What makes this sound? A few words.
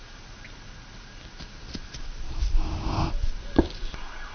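cat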